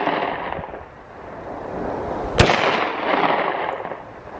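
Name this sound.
pistol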